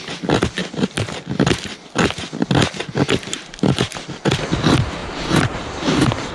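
A fixed-blade knife shaving curls of wood off a split stick to make fire-lighting tinder. Short, sharp scraping cuts come about twice a second.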